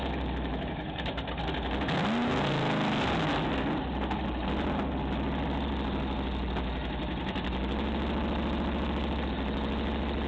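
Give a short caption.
Cheetah race car's V8 engine idling loudly through its open velocity-stacked carburettors.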